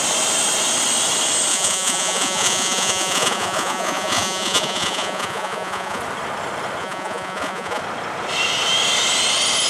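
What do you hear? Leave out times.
Semi truck hauling a boat on a low trailer.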